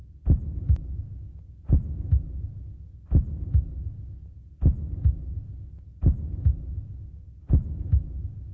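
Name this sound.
bass boom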